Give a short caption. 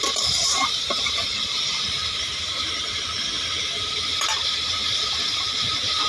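A utensil scraping and clinking in a metal kadai as a spiced onion-and-potato masala is stirred, over a steady sizzle. The masala is being fried down (kosa) with small splashes of water.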